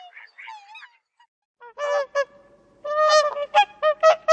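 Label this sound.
swan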